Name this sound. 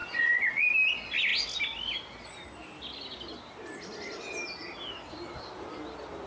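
songbird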